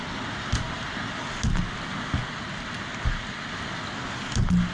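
Heavy rain falling steadily, with several sharp knocks scattered through it, the loudest at the start and near the end.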